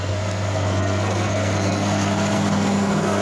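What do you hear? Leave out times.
Fendt Favorit 711 tractor's six-cylinder diesel engine running steadily under ploughing load.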